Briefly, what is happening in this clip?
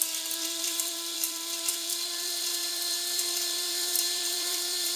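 High-speed electric multifunction grinder running at full speed with glass bottles in its chamber.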